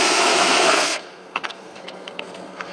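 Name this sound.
power drill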